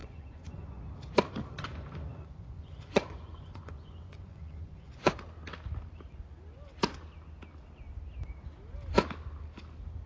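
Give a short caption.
Tennis serves being hit.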